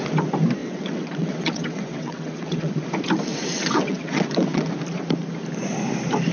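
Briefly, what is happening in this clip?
Small waves lapping against a small fishing boat's hull, with scattered light knocks and splashes.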